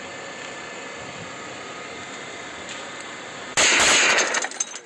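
A steady hiss, then about three and a half seconds in a Dillon Aero M134D 7.62 mm minigun fires a short burst of under a second, the shots merging into one continuous sound that trails off in echoes.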